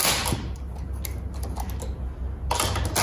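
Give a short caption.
Cordless impact driver run in short trigger bursts on the bolts of a turbocharger's compressor housing, loosening them so the housing can be rotated.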